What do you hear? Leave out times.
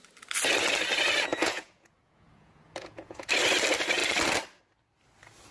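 Light clicks and taps of a plastic ignition coil being worked out of a spark-plug well and fitted to another cylinder on an engine that is switched off.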